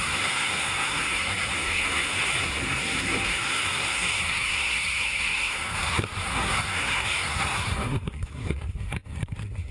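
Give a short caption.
Loud, steady wind rush buffeting a helmet-mounted camera in wingsuit freefall.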